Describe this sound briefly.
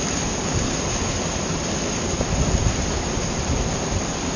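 Spillway outflow rushing and churning into the river, a steady full rush of white water.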